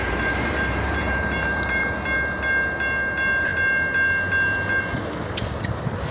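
Railroad crossing bell ringing steadily over a low rumble, then stopping about four and a half seconds in as the crossing gate arms finish rising. A few sharp clicks follow near the end.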